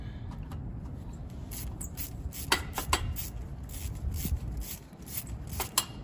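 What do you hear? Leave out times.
A small hand ratchet clicking, with metal clinks from the socket and tools, as bolts are undone among the motorcycle's exhaust header pipes.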